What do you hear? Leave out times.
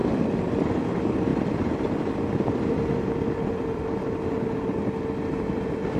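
Motorcycle engine running steadily at road speed, heard from the rider's seat with wind noise over it.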